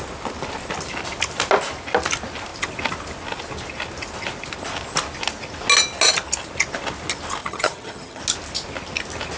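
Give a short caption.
Metal chopsticks clicking against a ceramic bowl and plate, along with the chewing of braised monkfish and bean sprouts.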